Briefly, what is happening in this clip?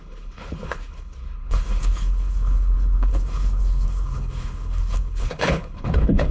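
Sneakers being pulled on and laced, with rustles and small knocks over a steady low rumble.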